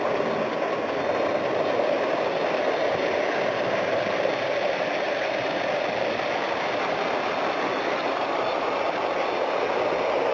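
S scale model Union Pacific 4-8-4 Northern steam locomotive with centipede tender running along the layout track: a steady whir of the motor and the noise of the wheels on the metal rails.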